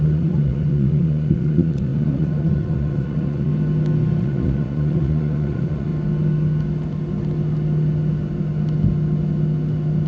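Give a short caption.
Boeing 737-800 cabin noise while taxiing: the CFM56 jet engines at idle make a steady low hum with a strong droning tone, heard from inside the cabin.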